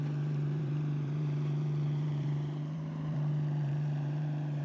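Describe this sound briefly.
International Harvester farm tractor's diesel engine under full load, pulling a weight-transfer sled down the track.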